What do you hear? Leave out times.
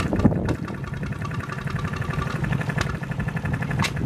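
Water from a garden hose nozzle splashing over metal spokes in a plastic tray. Old stationary engines run steadily in the background.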